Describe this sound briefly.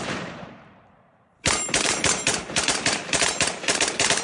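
AR-style rifle fired in rapid strings on a binary trigger. A quick run of about five shots, a pause.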